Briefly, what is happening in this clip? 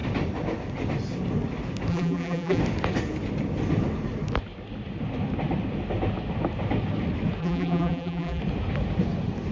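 Commuter electric multiple unit train running at speed, heard from inside the carriage: a steady rumble of wheels on rails with occasional sharp clicks over rail joints.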